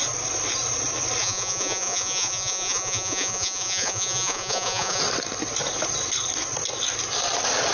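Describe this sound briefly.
Freezer frost crunching and crackling: many irregular sharp crunches over a steady high hiss.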